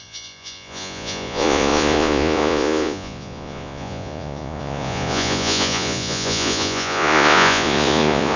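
A multi-tone air horn sounds one held chord for about a second and a half, then a rumble builds steadily and is loudest near the end.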